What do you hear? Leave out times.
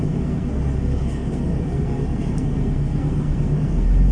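NEFAZ 5299 city bus heard from inside the passenger cabin: the engine and drivetrain note falls as the bus slows to a stop, holds a steady low idle hum while it stands.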